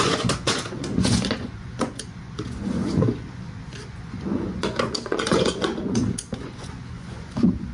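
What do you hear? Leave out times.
Makeup palettes and products clattering and rustling as they are put away in a vanity drawer, with many scattered clicks and knocks.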